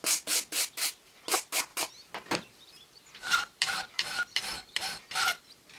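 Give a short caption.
Flat hand file scraping across a small metal angle piece clamped in a bench vise, in runs of quick back-and-forth strokes with short pauses between. The filing is smoothing off a rough saw-cut edge.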